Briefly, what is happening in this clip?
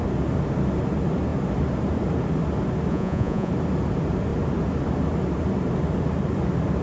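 Steady in-flight noise inside an Embraer ERJ145 regional jet in cruise: the rush of airflow over the fuselage mixed with the drone of its Rolls-Royce turbofans, heaviest in the low end and unchanging.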